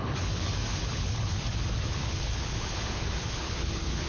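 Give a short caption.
Methyl isocyanate gas venting under high pressure from a chemical plant's vent stack.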